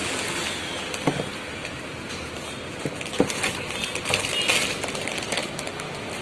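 Handling noise: a 10-inch subwoofer driver being picked up and turned over by hand, with scattered light clicks, knocks and rustling.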